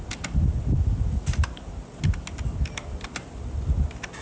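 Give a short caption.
An irregular run of light clicks and taps, much like typing on a keyboard, with dull low thumps among them.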